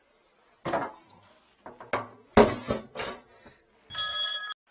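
Metal tools and pipe fittings knock and clatter as they are handled, with a few sharp knocks in the middle. Near the end comes a short ringing tone of about two-thirds of a second that cuts off abruptly.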